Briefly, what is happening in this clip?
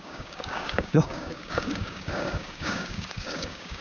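Irregular footsteps, scuffs and knocks of a mountain bike being pushed by hand along a wet dirt trail.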